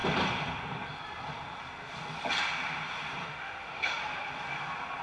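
Hockey skate blades scraping and carving on the ice close to the net, with two swishing scrapes, one about half a second in and one about two and a half seconds in, and a short sharp click near four seconds, over the steady noise of the rink.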